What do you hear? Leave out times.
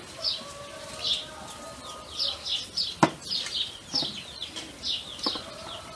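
Small birds chirping busily and without a break, with hens clucking now and then.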